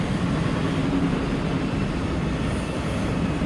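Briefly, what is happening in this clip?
Freight train's autorack cars rolling past at speed: a steady rumble of wheels on rail.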